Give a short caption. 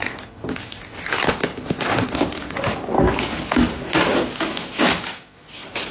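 Packaging being handled and unwrapped by hand: crinkling and tearing with a run of small clicks and several louder knocks.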